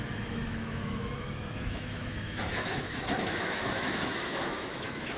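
A scrap-yard crane working with its grapple as a load of scrap metal is dragged off a flatbed trailer, making steady grinding rumble and metal scraping. There is a brief hiss just before halfway, and more clattering and knocking of metal after that.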